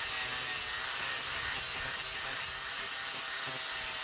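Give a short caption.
Angle grinder with a 60-grit flap disc sanding the steel face of a sledgehammer head: a continuous whine and rasping grind, taking out scratches before polishing.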